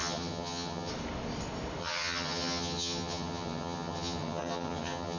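Steady machine-like running noise with several short hisses.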